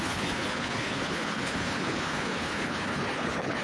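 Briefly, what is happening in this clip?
Steady rush of river water, an even hiss and roar with no let-up.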